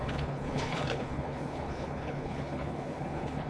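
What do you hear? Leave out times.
Scania L94UB three-axle bus driving, heard from inside the passenger cabin.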